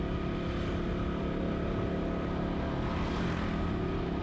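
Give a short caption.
Motorcycle engine running steadily as it is ridden, its note holding nearly even throughout.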